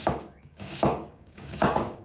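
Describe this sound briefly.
Knife chopping on a cutting board: a couple of single cuts.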